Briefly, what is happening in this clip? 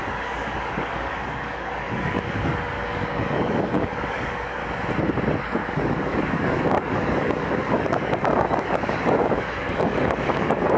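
Diesel locomotive hauling a freight train of open wagons past, engine running steadily under the rumble of the train. Wind buffets the microphone throughout.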